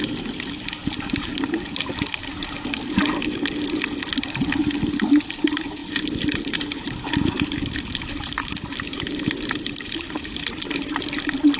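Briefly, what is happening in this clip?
Underwater sound picked up by a submerged camera: muffled, surging water noise with a constant crackle of small clicks.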